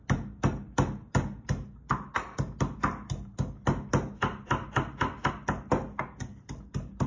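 Wooden pestle pounding garlic cloves and shallot in a wooden mortar: a steady run of knocks, about four to five a second.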